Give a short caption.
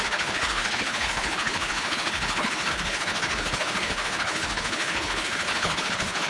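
Stone-crushing plant at work: rock being broken in a crusher and carried on conveyors, a dense, rapid clatter of stone over a low, pulsing machine rumble.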